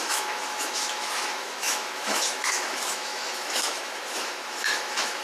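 Scattered light clicks and rustles of fingers picking crunchy cheese puffs out of plastic bowls, and the puffs being eaten, with the sharpest click a little before the end. A faint steady hum runs underneath.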